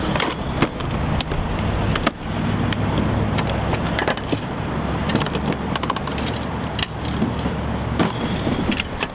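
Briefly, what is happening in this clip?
Hand tools clattering as they are packed into plastic tool cases, with many sharp clicks and knocks, over a steady low rumble.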